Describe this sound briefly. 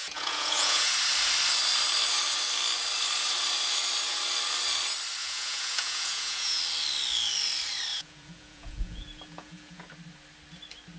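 Table saw cutting through a hardwood board.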